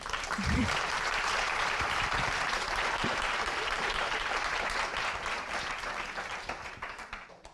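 Audience applauding: a dense, steady patter of many hands clapping that starts at once and dies away near the end. There is a short low thump about half a second in.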